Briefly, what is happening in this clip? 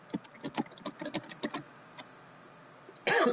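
Typing on a Lenovo laptop keyboard: a run of quick key clicks in short clusters.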